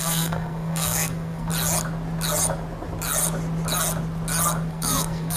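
Ratcheting wrench clicking in short bursts, two or three a second, as a stock coolant connector is unscrewed from a spindle motor. A steady low hum runs underneath.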